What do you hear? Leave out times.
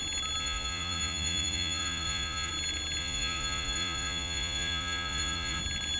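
Russian level-crossing warning bell ringing continuously.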